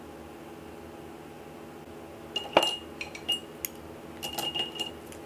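Makeup brushes clinking against a hard container as one brush is put down and another picked up: a quick cluster of sharp clinks, a few with a short bright ring, starting about halfway in, over a faint steady hum.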